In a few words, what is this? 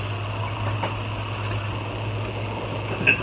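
cutlery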